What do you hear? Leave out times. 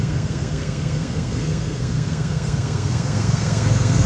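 Steady low rumble of a running motor vehicle engine.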